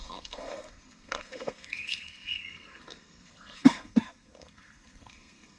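Dry twigs and brush rustling as someone pushes through a tangle of sticks, with two sharp cracks about three and a half seconds in as a branch is grabbed. A short high chirp is heard about one and a half seconds in.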